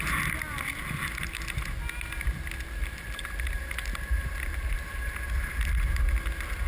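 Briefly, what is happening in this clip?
Skis sliding over snow, heard through a GoPro carried on the run: a steady low rumbling hiss broken by frequent small clicks.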